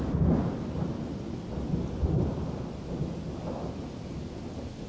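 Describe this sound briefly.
Thunder rumbling low and rolling, slowly dying away, with a few louder swells in the rumble.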